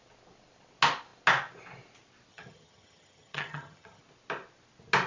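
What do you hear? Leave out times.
Irregular sharp plastic clicks and taps with quiet between them, from fingers prying at the small retaining clips on a water ionizer's hose fitting while trying to pop them off by hand. The clips do not come free.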